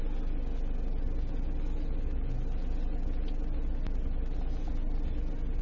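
A campervan's engine running at or near idle, heard from inside the cab as a steady, even hum while the van barely moves in slow traffic.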